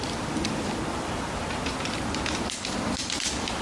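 Camping gear being handled at a picnic table: scattered light ticks, then a quick cluster of five or six sharp clicks and taps near the end.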